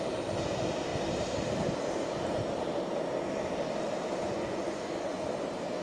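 Jet airliner engines running steadily at low power as the aircraft taxis: an even rush with a constant hum, easing off slightly near the end.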